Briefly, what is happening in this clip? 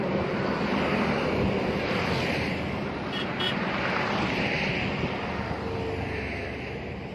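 Steady roadside highway traffic, with trucks and motorbikes passing and swelling and easing as they go by, and wind on the microphone.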